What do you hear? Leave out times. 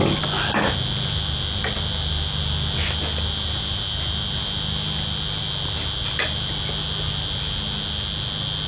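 Steady high-pitched buzz from the workshop lights over a low hum.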